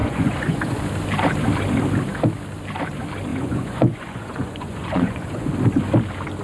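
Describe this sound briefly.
Oars and a small rowing boat in the sea.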